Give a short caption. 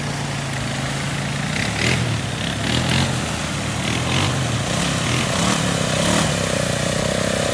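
ATV engine running as the quad wades through shallow water.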